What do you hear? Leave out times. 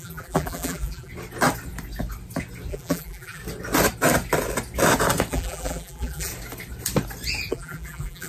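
A folding knife slitting packing tape and scraping across the top of a cardboard box: irregular scratches and scrapes with a few sharper clicks.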